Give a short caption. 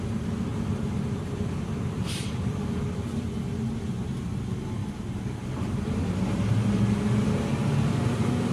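Inside a city bus: the engine and drivetrain running under a steady rumble of road noise and rattle.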